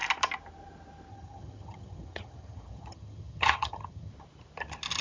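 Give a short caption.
Sharp clicks and snaps of a miniature toy ambulance van's doors being opened and shut by hand.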